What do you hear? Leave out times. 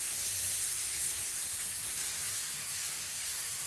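N gauge model trains running on curved track: a steady hiss of wheels and motors with faint whining tones that glide up and down.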